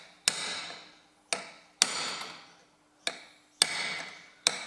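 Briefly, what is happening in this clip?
Ball-pein hammer striking a steel punch, tapping the pressed-steel Sure Seal housing down onto the bearing of a Ferguson TE20 rear axle to level a side that sits high. About nine sharp metal-on-metal blows, mostly in pairs, several leaving a short ring.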